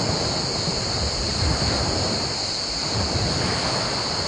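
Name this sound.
sea waves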